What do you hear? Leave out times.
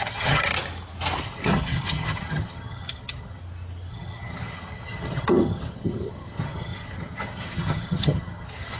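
A crow calling: six harsh caws in three pairs.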